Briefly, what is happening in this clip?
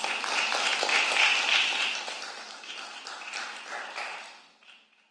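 Congregation applauding, a dense patter of many hands clapping.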